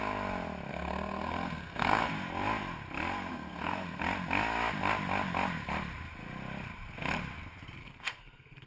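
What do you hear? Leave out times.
ATV engine running and revving: a steady wavering engine note.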